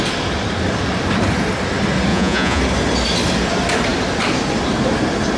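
A Lisbon Ascensor da Bica funicular car climbing the street on its rails, with a steady rumble and several sharp metallic clanks from the car and track.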